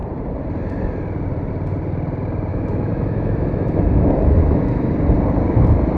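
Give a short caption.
Motorcycle riding along a road: the engine's running and the wind and road noise blend into a steady rumble that grows gradually louder.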